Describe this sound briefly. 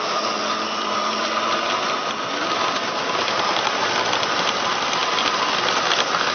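Electric model railway train running along sectional track.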